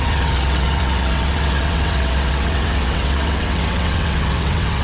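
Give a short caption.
Sonalika DI-35 tractor's three-cylinder diesel engine running steadily under heavy load while hauling a trolley heaped with sand.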